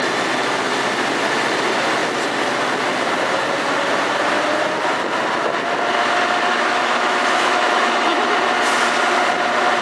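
Steady, loud running noise of a train, with a faint tone that rises slightly about halfway through.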